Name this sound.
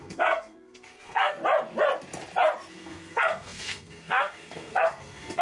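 dog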